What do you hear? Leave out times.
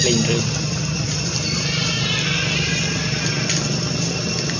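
A steady low mechanical hum, with faint distant voices and a few soft clicks.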